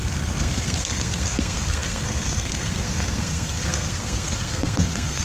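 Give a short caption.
Light rain.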